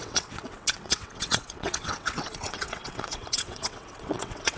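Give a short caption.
Close-miked chewing and biting of chewy braised pork skin rolls: a steady run of short mouth clicks and smacks.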